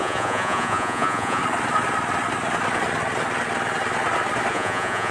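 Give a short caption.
Areca nut cracking machine running steadily, its motor hum under a continuous rattling clatter of nuts being cracked.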